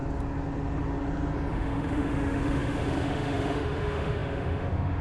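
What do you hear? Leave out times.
A passing engine.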